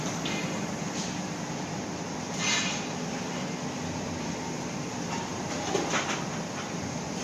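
Steady din of factory machinery in a leaf-spring plant, a continuous rumbling noise with a low steady hum. A brief noisy burst comes about a third of the way in, and a few sharp knocks come about three-quarters of the way through.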